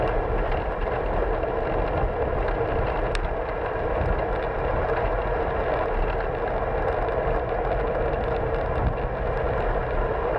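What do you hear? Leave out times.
Steady wind rush and road noise on a bicycle-mounted camera's microphone while riding.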